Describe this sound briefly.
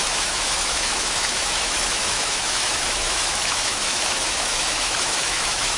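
Steady rain falling, an even hiss.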